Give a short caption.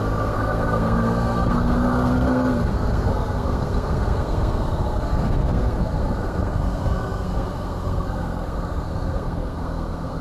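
Suzuki V-Strom 250's parallel-twin engine under way.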